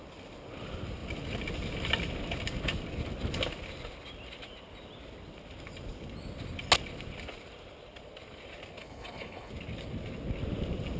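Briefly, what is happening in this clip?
A mountain bike being ridden fast along a dirt trail, heard from a camera carried on the bike or rider. There is a low rumbling rush of tyres and air that swells and fades with speed, and a few sharp clicks and knocks of the bike over bumps.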